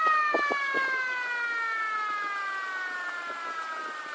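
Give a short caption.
Fire engine siren sounding one wail.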